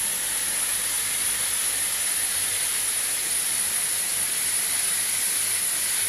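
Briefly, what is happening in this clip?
Steam locomotive hissing steam steadily.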